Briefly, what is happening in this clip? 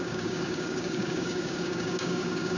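Kitchen cooking sounds: a steady hum throughout.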